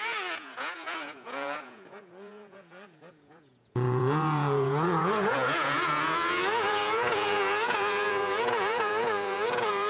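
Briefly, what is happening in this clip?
High-powered hill-climb dirt bike engine revving hard on a steep climb, its pitch rising and falling quickly as the throttle is worked.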